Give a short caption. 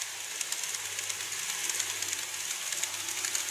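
Model electric trains running past on the track: a steady hiss of wheels and motors, with fast clicking as the wheels cross the rail joints.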